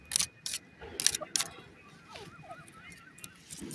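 Grey francolin giving soft calls at close range: short falling squeaks, then a run of small wavering notes at about four a second in the second half. A few sharp clicks come in the first half.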